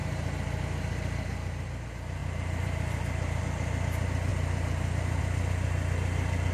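Truck engine fed by a Weber 32/36 DGEV carburetor idling steadily, its hum dipping briefly about one and a half seconds in and then settling slightly louder. At idle the mixture is running rich, with carbon monoxide and hydrocarbons climbing on the exhaust gas analyzer.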